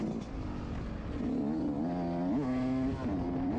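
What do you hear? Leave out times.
Yamaha YZ125's two-stroke single-cylinder engine being ridden hard, revving up and down again and again as it is worked through the gears.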